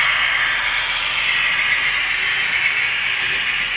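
Model freight train of a CC 68000 locomotive and Cargill hopper wagons running past close by on model track: a steady hissing rolling noise from the wheels and running gear.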